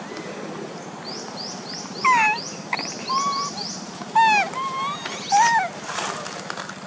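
Baby macaques giving short high calls, several in a row between about two and a half and six seconds in, each falling or arching in pitch; these are the loudest sounds. Behind them a bird gives a quick run of rising chirps, about four a second.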